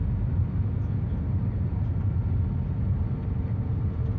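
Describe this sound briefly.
Steady low rumble of engine and airflow noise inside the cabin of an Airbus A319 on final approach, with a few faint steady tones over it.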